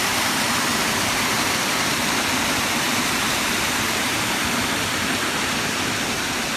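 Small mountain waterfall and cascade rushing over rocks into a pool, heard close up as a loud, even, unbroken rush of water.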